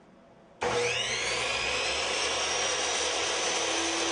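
Delta 10-inch miter saw switched on about a second in: its motor starts abruptly and the blade whine rises quickly as it comes up to speed, then runs steadily at full speed, no longer getting louder.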